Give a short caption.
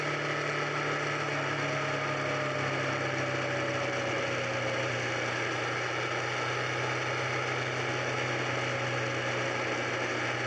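Motorcycle engine running at a steady cruise, heard from the bike itself along with wind and road noise.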